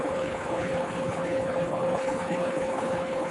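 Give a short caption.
Hydraulic static pile driver's hydraulic system running with a steady whine while its long and short walking boats are test-operated, with a couple of brief knocks.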